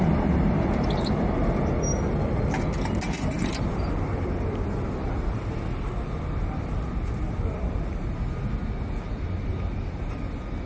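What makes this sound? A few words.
train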